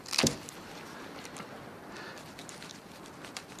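Knife cutting and peeling the hide off a whitetail deer's skull at the antler base: a short, sharp rasp about half a second in, then faint intermittent scraping.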